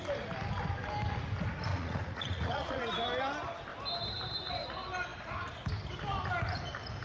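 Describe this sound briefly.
A basketball being dribbled on a hardwood gym floor, with sneakers squeaking as players run and cut, under indistinct chatter from people in the gym.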